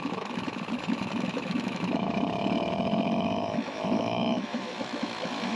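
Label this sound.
outboard motor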